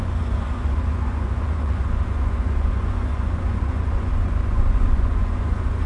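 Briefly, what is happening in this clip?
A steady low hum and rumble with a faint hiss above it, unchanging throughout.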